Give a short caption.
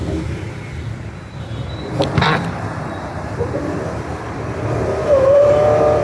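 A steady low background rumble.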